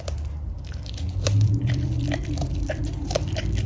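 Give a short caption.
American bulldog licking and chewing raw chicken, with wet mouth sounds and many small clicks.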